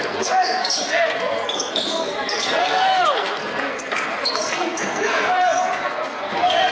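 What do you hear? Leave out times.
A basketball being dribbled on a hardwood gym floor during live play, mixed with indistinct shouting from players and spectators, echoing in a large gymnasium.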